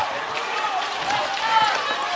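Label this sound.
siren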